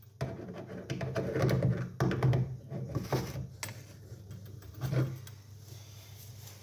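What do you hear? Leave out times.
Adjustable spanner tightening the nut on a bath tap's braided flexi connector: irregular metallic clunks, knocks and scrapes as the spanner is set on the nut, turned and refitted.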